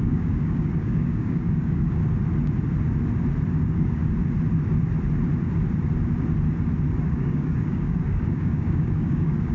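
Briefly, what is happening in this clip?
Steady low rumble of airliner cabin noise in flight, the engines and rushing air heard from a window seat of an Airbus A320.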